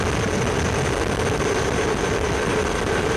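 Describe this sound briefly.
Helicopter cabin noise in flight: a steady rush of rotor and turbine.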